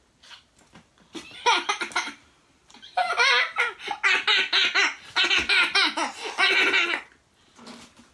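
High-pitched laughter from a woman and young children: a short burst about a second in, then a longer run of rapid, pulsing laughs that stops about six and a half seconds in, followed by a few small clicks.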